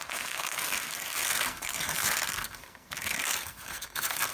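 Paper sandwich wrapper crinkling as it is unfolded by hand, in irregular bursts with a short pause about three seconds in.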